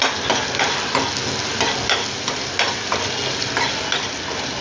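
Chopped onion with turmeric and ginger frying in hot oil in a kadai, sizzling steadily, while a steel slotted spoon stirs it, striking and scraping the pan in irregular sharp clicks about three times a second.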